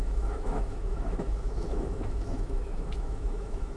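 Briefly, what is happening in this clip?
Steady low rumble of a moving Amtrak passenger train heard from inside the car.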